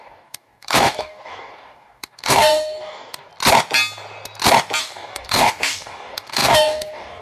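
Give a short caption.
Thompson M1A1 submachine gun in .45 ACP fired on semi-auto.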